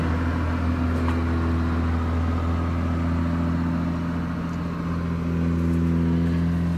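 An engine running steadily at idle: a constant low hum that holds one pitch throughout.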